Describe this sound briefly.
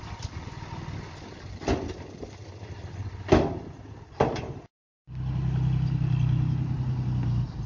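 Diesel engine of heavy earthmoving machinery running steadily.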